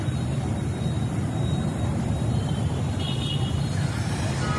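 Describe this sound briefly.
Gas welding torch flame burning with a steady low roar while filler rod is melted into a weld seam around a shock absorber tube. Faint, brief high tones sound now and then over it.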